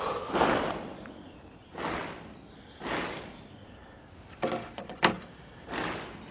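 Handling noise at a shooting bench: soft rustling swishes as a person moves and settles behind a rifle, and three sharp knocks or clicks about four and a half seconds in as the rifle is handled.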